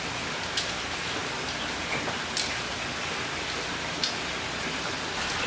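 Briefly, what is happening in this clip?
Eel fillets sizzling on a grill over glowing coals, a steady hiss, with sharp metallic clicks now and then as tongs knock against the grate.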